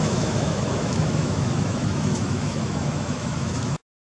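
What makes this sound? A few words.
background noise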